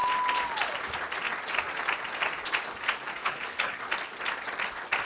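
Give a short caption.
Audience applauding, a dense patter of many hands clapping.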